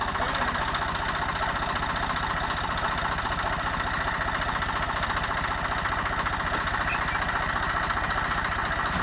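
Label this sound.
tractor engine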